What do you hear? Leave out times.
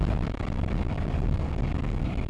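Steady road and engine noise heard from inside a moving vehicle's cab, slowly getting quieter.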